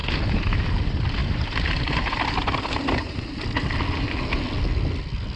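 Wind rushing over the microphone of a mountain bike descending a dirt and gravel trail, with the tyres rolling on the loose surface and small clicks and rattles from the bike.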